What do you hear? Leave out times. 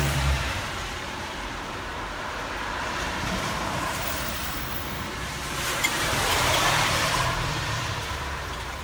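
Cars passing on a wet road, their tyres hissing on the wet tarmac.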